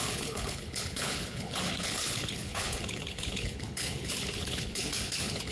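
Irregular sharp clicks and snaps, unevenly spaced, over a steady outdoor background noise with faint voices.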